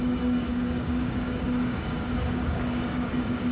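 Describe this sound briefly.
A train running through the station, with a steady rumble and hum.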